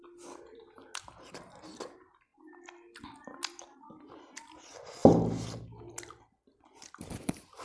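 Close-up chewing and wet mouth sounds of someone eating rice and soup by hand, with soft squishing as soup is poured over rice on a steel plate and mixed in with the fingers. One louder knock about four and a half seconds in.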